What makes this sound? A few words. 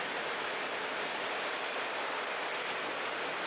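ambient noise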